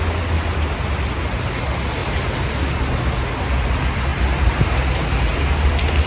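Steady city street traffic noise, cars passing along the road, with a strong low rumble underneath.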